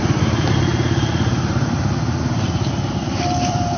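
A motor vehicle engine idling steadily, easing off slightly towards the end, with a brief thin whistle near the end.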